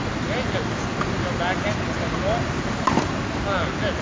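A tennis ball struck by a racket once, a sharp pop about three seconds in, over faint distant voices and steady background noise.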